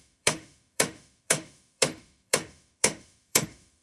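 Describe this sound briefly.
Hammer repeatedly striking the head of a metal spiral ground anchor, driving it into the ground.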